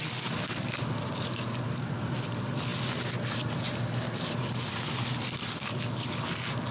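Dirt being backfilled around a pop-up sprinkler body, irregular crunching and scraping of soil, over a steady low hum.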